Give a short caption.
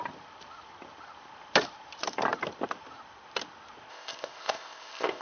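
A large cKc Voyager knife chopping into a weathered wooden block with light wrist strokes: a string of sharp wooden strikes at uneven spacing, some in quick runs, with wood chips splitting off.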